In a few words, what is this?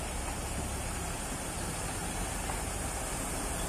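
diesel locomotive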